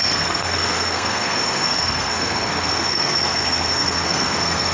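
A forest insect's steady high-pitched buzz over the even hiss of a flowing river.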